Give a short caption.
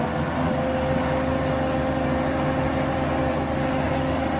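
Caterpillar excavator's diesel engine and hydraulics running steadily under load while driving a hydraulic drill attachment into the seabed.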